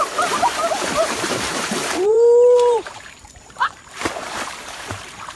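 Splashing as someone runs through shallow river water, with short chirpy cries over it, then one held, arching call about halfway through before the water goes quieter with a couple of sharp clicks.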